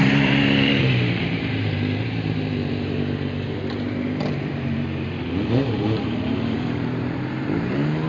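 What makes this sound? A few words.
motorcycle engine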